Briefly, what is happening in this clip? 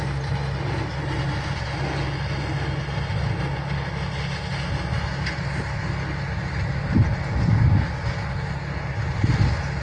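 Tractor engine running steadily as it pulls a soil-working implement across the field, growing fainter as it moves away.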